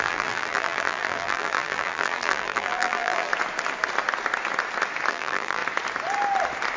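Concert audience applauding steadily in a hall.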